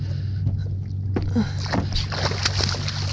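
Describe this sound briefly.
Hooked striped bass splashing and thrashing at the surface beside the boat in several bursts.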